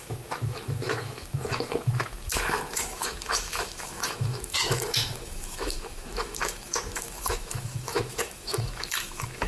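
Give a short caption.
A person chewing a mouthful of egusi soup and rice: irregular wet mouth clicks and smacks, with now and then a louder bite.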